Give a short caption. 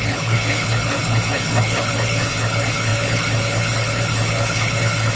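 CNC 3018 Pro mini CNC running a job, its 775 spindle motor turning a small bit that engraves lettering into a clear sheet.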